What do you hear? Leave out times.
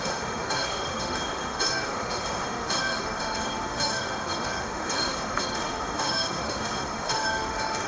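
Electromechanical warning bell of AŽD 71 level-crossing signals ringing in a steady, even rhythm of metallic strikes, each leaving a ringing tone. Underneath runs a steady rumbling noise.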